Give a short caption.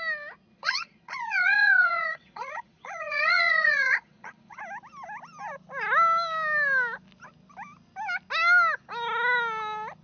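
Young puppy crying.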